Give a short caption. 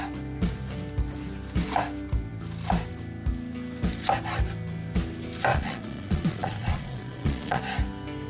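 Chef's knife chopping fresh spinach leaves on a wooden cutting board.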